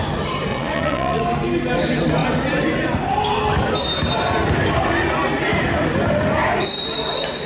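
A basketball dribbled on a hardwood gym floor, with short high sneaker squeaks about three and a half seconds in and again near the end, and voices in the reverberant hall.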